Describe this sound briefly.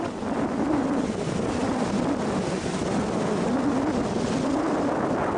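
Sea waves washing against a rocky shore, with strong wind buffeting the microphone: a steady rush of noise with no separate crashes.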